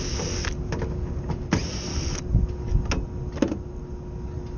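Cordless drill run in two short bursts, a little under a second each, drilling out the rivets that hold a part on the cooling tower's fan housing. A few light knocks follow.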